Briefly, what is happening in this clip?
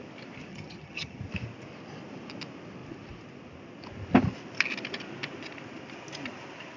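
Metal knife blade clicking and scraping against rock while prying gooseneck barnacles loose, a scatter of short sharp ticks over a steady low hiss.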